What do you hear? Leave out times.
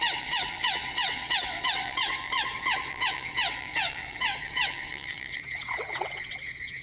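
Field recording of a Florida swamp in the early morning: a steady, high-pitched chorus of frogs and insects.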